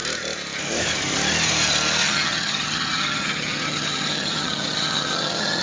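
Small 49cc four-stroke engine of a motorized cooler running on throttle as the cooler pulls away, with a wavering whine over the engine note. It gets louder about half a second in and holds steady after that.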